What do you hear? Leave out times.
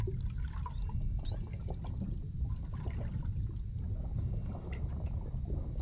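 Underwater sound of rushing, gurgling water.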